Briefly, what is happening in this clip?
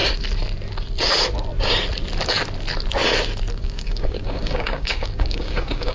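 Close-miked eating sounds: biting and chewing spicy roast chicken, with irregular crunching and crackling as the skin and meat are bitten and torn from the bone.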